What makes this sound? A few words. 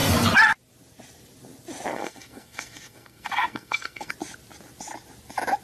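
puppy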